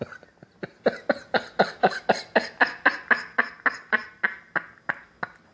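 A man's rapid staccato laugh: a run of short breathy 'heh' pulses, about four a second, fading toward the end.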